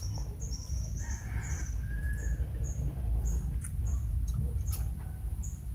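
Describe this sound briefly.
A rooster crowing faintly.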